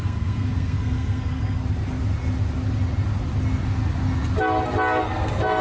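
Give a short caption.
Horn of an approaching CSX freight led by a CM44AC diesel locomotive.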